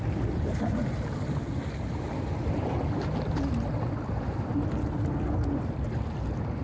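Wind buffeting the microphone over sea waves washing against the shore: a steady rumbling noise.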